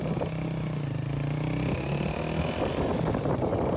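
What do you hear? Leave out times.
Motorcycle engine running as the bike rides along.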